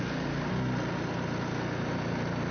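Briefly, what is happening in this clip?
Starter briefly cranks the 2014 Linhai Big Horn 400 UTV's engine, now switched through a newly fitted starter solenoid and key switch with the neutral switch bypassed.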